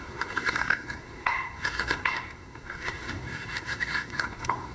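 A small metal spoon scraping the seeds out of a slit pointed gourd (parwal), with irregular scraping and scattered clicks. Two sharper metal clicks come about a second and a half and two seconds in.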